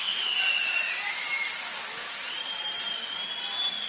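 Audience applauding, with two long high whistles over the clapping.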